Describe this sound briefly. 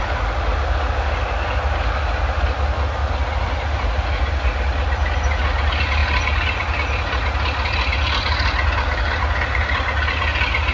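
Class 46 diesel-electric locomotive 46 034 and its 40-wagon freight train easing away down the Lickey Incline with the wagon brakes pinned down. The locomotive's Sulzer twelve-cylinder engine runs under a heavy low rumble, along with the clatter of the wagons.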